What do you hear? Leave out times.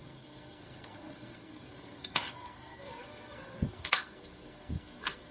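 Spoons and forks clinking and scraping on stainless steel divided plates during a meal.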